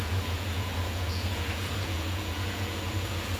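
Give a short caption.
Ride noise inside a large OTIS 2000 freight elevator car, modernized by OTIS, built to carry shopping carts: a steady low hum as the car travels in the shaft.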